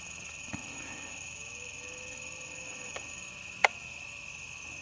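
Steady high-pitched chorus of insects trilling, with a couple of faint clicks and one sharp click about four seconds in.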